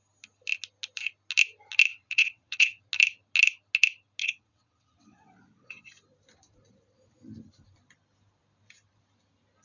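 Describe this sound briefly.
Small hand-carved wooden croaking frog played by running its wooden stick along the ridged back.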